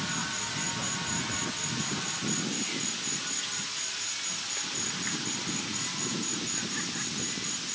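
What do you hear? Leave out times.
Wind buffeting an outdoor microphone: an uneven low rumble that swells and fades in gusts. A faint steady high whine runs under it.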